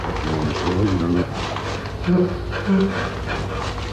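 A man's wordless vocal sounds: a wavering, moaning tone early on, then two short, louder sounds about two and a half and three seconds in, over a steady low hum.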